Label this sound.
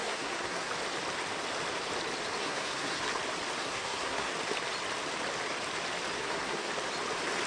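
stream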